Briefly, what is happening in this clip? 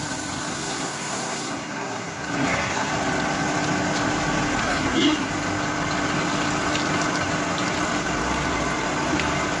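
Crankshaft grinder's abrasive wheel grinding the journals of an Alto 1000cc crankshaft under a spray of coolant: a steady whir and hiss over a motor hum. The sound shifts abruptly a few times.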